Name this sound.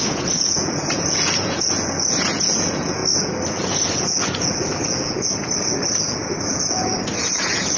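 insect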